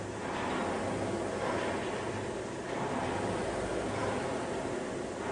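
Indoor rowing machine's air-resistance flywheel whirring, surging with each drive stroke and easing on the recovery, about once every two and a half seconds.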